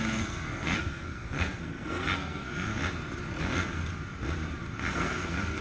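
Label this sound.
dirt bike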